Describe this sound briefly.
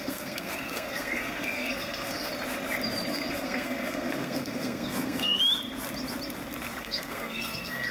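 Flat bristle brush stroking acrylic paint back and forth across a stretched canvas, a soft continuous brushing, with birds chirping in the background and a few rising chirps standing out.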